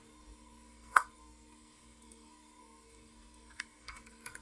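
Sparse computer keyboard keystrokes and mouse clicks: a sharp click at the start, another about a second in, and a few faint taps near the end, over a faint steady hum.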